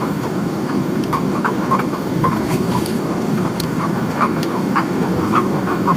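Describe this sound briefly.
A faint chorus of common toads calling at spawning time.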